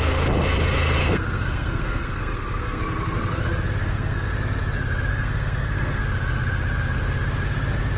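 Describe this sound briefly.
Harley-Davidson Pan America's V-twin engine running as the motorcycle rides through slow traffic, with wind and road noise picked up by a bike-mounted camera.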